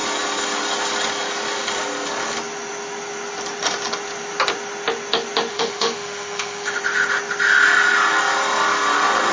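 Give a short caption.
Wood lathe motor spinning up, running steadily.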